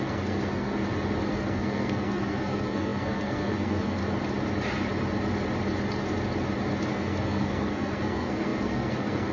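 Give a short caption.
Oil sizzling and crackling in a frying pan of leftover meat, chips and melting cheese, with a few light clicks of metal tongs against the pan. A steady low hum runs underneath.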